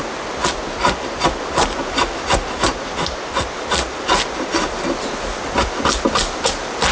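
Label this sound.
hand tool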